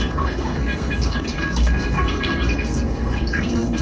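A spoon stirring cooked seasoned rice in a nonstick pot: soft scraping and many small irregular clicks over a steady low hum.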